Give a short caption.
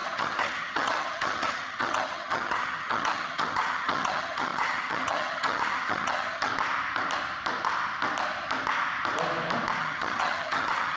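Table tennis ball being played in a steady forehand rally, the ball clicking off the paddle and bouncing on the table in a quick, regular run of sharp ticks.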